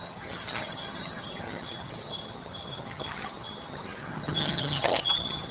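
Short, high bird chirps recur throughout. About four and a half seconds in comes a brief rush ending in a small splash: a common kingfisher plunging into a shallow basin of water to catch a fish.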